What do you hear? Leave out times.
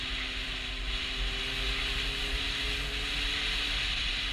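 Honda CB600F Hornet's inline-four engine running at light throttle in low gears.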